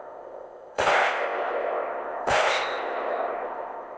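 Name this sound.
gunshot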